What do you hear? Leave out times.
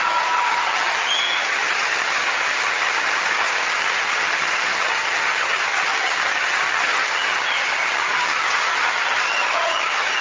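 Theatre audience applauding steadily through a curtain call, a dense, even clapping that neither swells nor fades.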